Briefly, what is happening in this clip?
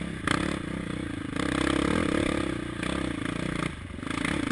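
KTM 525 XC quad's single-cylinder four-stroke engine under race load, revving up and backing off over and over as the rider accelerates and shuts off through the course. Knocks and rattles from the machine come through as it crosses rough ground.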